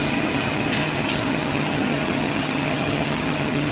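Steady mechanical hum and whir of laboratory machinery, with a faint steady tone over it. A couple of faint ticks come about a second in.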